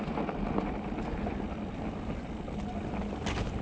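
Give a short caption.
Specialized Turbo Levo e-mountain bike rolling down a dirt forest trail.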